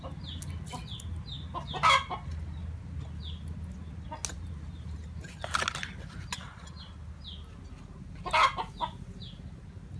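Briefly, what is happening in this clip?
Chickens clucking.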